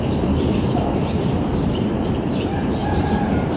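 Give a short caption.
Small birds chirping, many short high chirps repeating without pause, over a steady low background rumble.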